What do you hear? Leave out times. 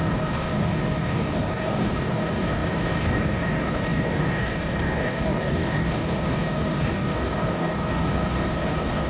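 Helicopter running close by: a steady turbine whine over a dense engine and rotor noise.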